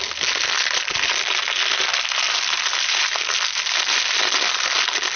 Sound effects > Objects / House appliances
OBJPack Cellophane2
Handling and crushing cellophane food packaging by hand in a small office.